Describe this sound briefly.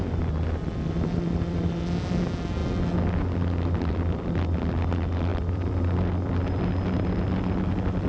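Multirotor drone's motors and propellers running with a steady, loud buzz, the pitch shifting a few times as it manoeuvres. Wind rushes on the microphone.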